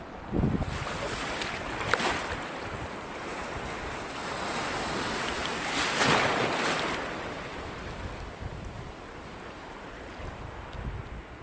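Sea waves washing in, with wind buffeting the microphone. A gust thumps the mic about half a second in, and the wash of water swells up twice, most strongly around the middle.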